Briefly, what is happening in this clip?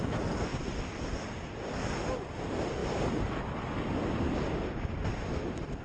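Steady wind rushing over an action camera's microphone during a fast downhill ski run, mixed with the hiss and scrape of skis running on groomed snow.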